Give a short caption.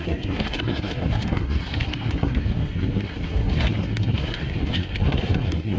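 Mountain bike riding fast down a dirt singletrack: wind buffets the microphone over the rumble of tyres on dirt, with frequent clicks and rattles from the bike over rough ground.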